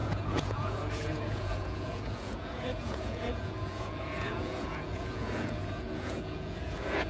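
Shop ambience: a steady low hum under indistinct voices, with a few sharp clicks or knocks, one near the start and one near the end.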